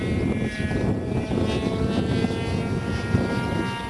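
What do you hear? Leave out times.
Radio-controlled GeeBee profile 3D model plane's motor and propeller whining high overhead at a steady pitch that sags slightly.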